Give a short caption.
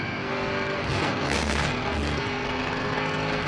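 Onboard sound of a Mercedes-AMG GT3's naturally aspirated V8 running loud at a fairly steady pitch.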